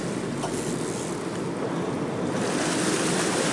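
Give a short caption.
Steady rush of churning sea water alongside a sportfishing boat, with wind buffeting the microphone.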